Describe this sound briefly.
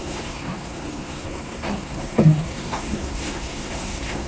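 A few light knocks.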